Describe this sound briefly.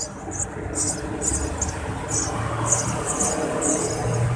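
Eurasian tree sparrow nestlings begging in the nest.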